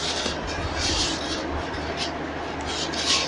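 White polystyrene foam packing blocks rubbing and scraping against each other and the box as they are handled and pulled apart, a few short soft scrapes.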